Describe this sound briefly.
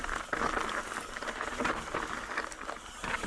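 Full-suspension mountain bike rolling fast down a dirt and rock trail: tyres crunching over dirt and rock, with many short clicks and knocks as the bike rattles over bumps.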